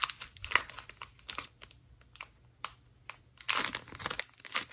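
Foil wrapper of a Pokémon trading-card booster pack crinkling and tearing as it is opened by hand, in irregular crackles. It goes quieter for a second or two about two seconds in, then crinkles again near the end.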